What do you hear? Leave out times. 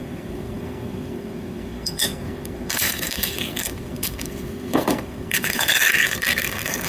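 Crisp arare rice crackers picked one by one from their tray and set down on a ceramic plate: sharp little clicks, some with a brief ring, between bursts of dry rustling and scraping as the crackers are handled in the tray.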